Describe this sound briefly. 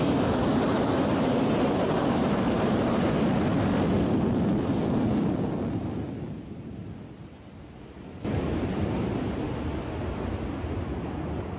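Military fighter jet engine noise, a steady loud rush with no distinct tones.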